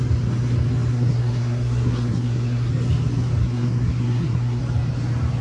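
Lionel O-gauge toy trains running on a three-rail layout: a steady low rumble and hum, with a few faint clicks.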